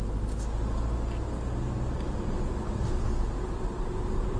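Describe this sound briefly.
Inside the cabin of a Mercedes A-Class A 180d diesel hatchback on the move.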